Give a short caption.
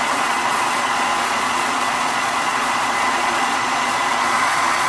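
Hand-held hair dryer blowing steadily, a rush of air with a steady whine, aimed at a canvas to melt crayon wax.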